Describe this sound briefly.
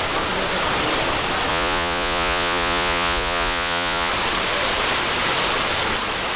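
Water jets and cascades of a large memorial fountain splashing into its pool, a steady, loud rush of falling water.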